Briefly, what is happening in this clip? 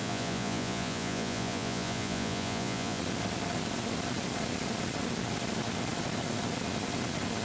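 Full-scale 3D-printed rotating detonation rocket engine combustor firing: a loud, steady rushing noise with a single steady tone running through it, unchanging throughout.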